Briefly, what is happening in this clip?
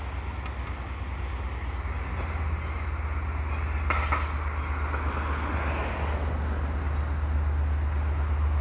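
Commuter train crossing a steel girder bridge overhead: a steady low rumble of multilevel coaches rolling over the span.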